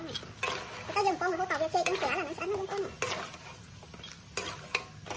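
Oil sizzling in a steel wok as a wire-mesh strainer and metal ladle scrape and knock against the pan, lifting out deep-fried banana pieces. A wavering voice is heard briefly in the first half.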